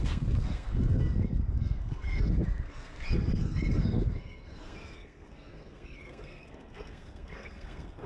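A flock of birds calling over and over in short, overlapping calls. A heavy low wind rumble on the microphone drops away about halfway through, leaving the calls fainter but still going.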